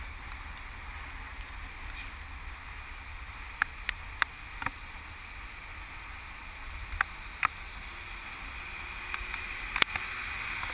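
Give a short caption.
Bicycle riding in traffic heard from a bike-mounted camera: steady wind rumble on the microphone and road hiss from the tyres.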